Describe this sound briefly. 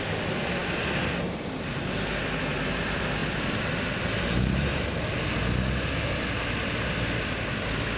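Engines of military amphibious vehicles running as they move.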